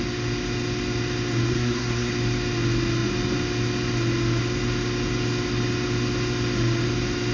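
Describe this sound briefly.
Index GB65 CNC lathe running a machining cycle: a steady mechanical hum with coolant spraying.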